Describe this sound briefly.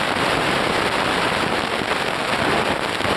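Dense, steady underwater crackle of snapping shrimp on a coral reef, heard through the camera's housing.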